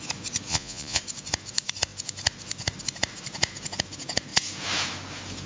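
Steel hair-cutting shears snipping through long hair in a quick series of sharp snips that stop near the end, followed by a soft rustle.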